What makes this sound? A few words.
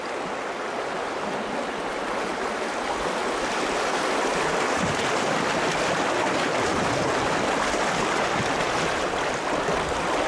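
river rapid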